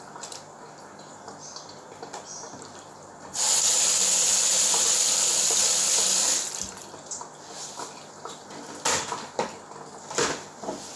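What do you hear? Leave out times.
Kitchen tap running into a steel sink in two bursts.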